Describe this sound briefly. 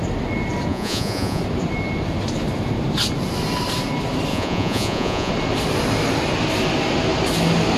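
Steady rumble of city traffic rising from the streets below, with faint short high beeps now and then.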